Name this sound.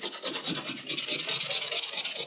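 sandpaper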